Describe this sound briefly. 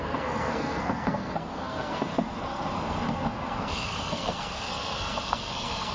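Wind rushing over the camera microphone and the tyres of a road bike rolling on a concrete street, a steady rumble and hiss with a few faint clicks.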